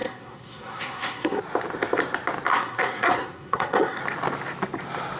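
Hands and a screwdriver working on a foam model jet's wing: a run of small clicks and light knocks, loudest about three seconds in.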